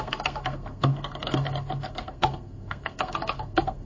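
Typing on a computer keyboard: a quick run of keystrokes entering a terminal command, stopping just before the end.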